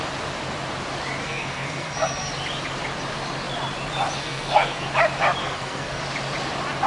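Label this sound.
dog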